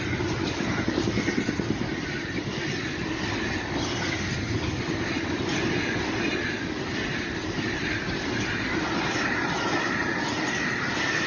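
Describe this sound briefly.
A freight train running past on the line.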